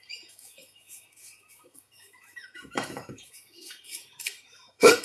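Plastic garden-hose connector fittings being handled and pushed together on a tap outlet: small scattered clicks and rattles of hard plastic, a short clatter about two and a half seconds in, then a loud sudden burst of noise near the end.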